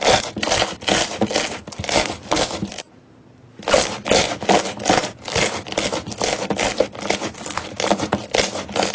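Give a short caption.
Slime being kneaded, squeezed and poked by hand, giving rapid sticky clicks, pops and crackles as trapped air bursts. Some of the slime has foam beads mixed in that crunch. The sound breaks off briefly where one clip gives way to the next.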